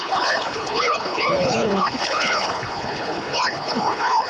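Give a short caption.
Many bathers' voices and children's high calls overlap, over a steady splashing of water in the shallows.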